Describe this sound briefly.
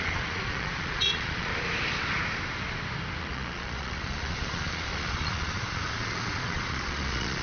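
Jet airliner noise as an IndiGo Airbus A320-family jet comes in to land.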